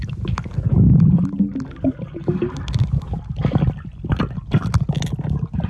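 Pool water heard through a submerged camera: a muffled low rumbling and gurgling with air bubbles and short clicks, loudest about a second in.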